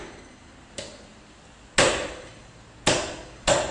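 Butcher's cleaver chopping meat and bone on a wooden tree-trunk block: a light chop about a second in, then three heavy chops in the last two seconds, each with a short ringing decay.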